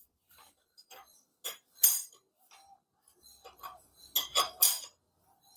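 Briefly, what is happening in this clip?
Sharp metallic clinks of a long wrench and socket on the crankshaft bolt as the Bolero's three-cylinder mHawk engine is turned over by hand.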